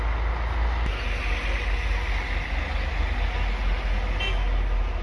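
Road traffic going by, swelling as a vehicle passes, with a short car horn toot near the end.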